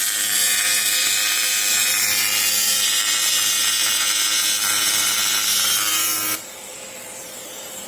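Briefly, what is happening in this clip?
Electric power tool running steadily, used to make an AC bracket for the engine.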